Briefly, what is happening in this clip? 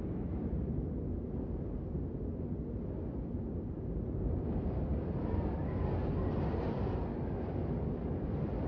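Strong wind blowing, a steady low rushing rumble.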